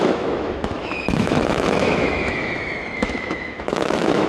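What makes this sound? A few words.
firecracker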